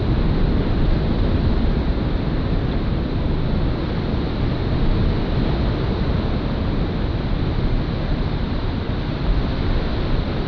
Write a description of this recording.
Standing on the edge of the cave, Sound of the waves